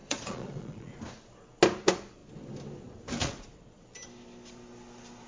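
Built-in oven being handled: a click, two sharp knocks and a clunk from its door. About four seconds in a short beep sounds as its controls are set, and a fan starts a steady hum.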